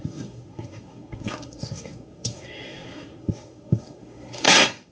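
Food and utensils being handled: faint, scattered taps and clicks with a soft rustle midway. One louder, brief noise comes near the end, and then the sound cuts off to dead silence.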